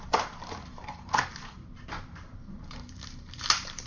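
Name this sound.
packaging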